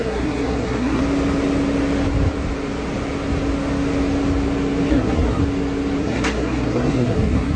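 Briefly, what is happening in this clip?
Steady machine hum holding one pitch.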